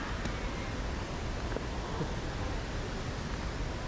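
Steady rush of a large waterfall in heavy flow, swollen by rain.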